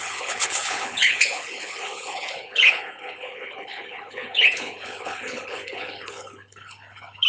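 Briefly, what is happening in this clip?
Budgerigars chirping.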